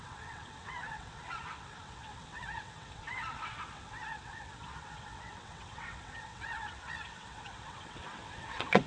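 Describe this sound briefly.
Flocks of geese honking overhead, a continuous chorus of many calls.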